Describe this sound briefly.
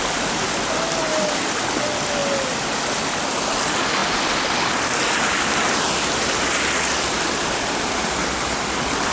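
Rapids on the River Derwent: white water rushing over rocks in a steady, full hiss.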